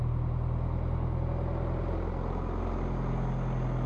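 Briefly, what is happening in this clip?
2001 New Holland TL100 tractor's Iveco 3.9-litre diesel engine running as the tractor drives around, its engine note shifting in pitch a few times.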